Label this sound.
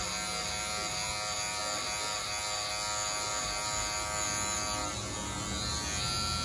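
hair clippers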